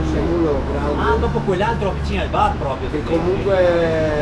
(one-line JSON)
{"title": "caffe, via di Romagna, Trieste, Italy - triestine dialect", "date": "2013-09-05 11:24:00", "description": "coffee bar close to the street, seniors talking triestino and enjoying ”nero”\nproject ”silent spaces”", "latitude": "45.66", "longitude": "13.78", "altitude": "13", "timezone": "Europe/Rome"}